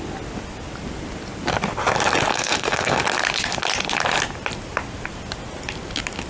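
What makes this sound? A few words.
chewing candy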